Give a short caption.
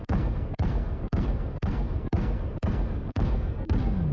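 Briggs & Stratton single-cylinder lawn-mower engine running hard on nitromethane, loud, its pitch rising and falling as it revs.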